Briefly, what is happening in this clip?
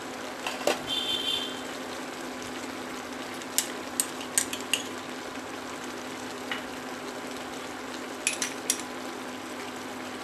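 Lidded pan simmering on an induction cooktop: a steady low hum from the cooktop, with scattered ticks and a few short rattles of the glass lid on the pan.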